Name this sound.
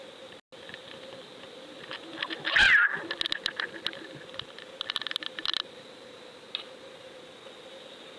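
underwater camera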